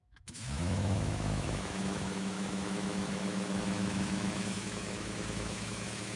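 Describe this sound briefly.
A few faint clicks.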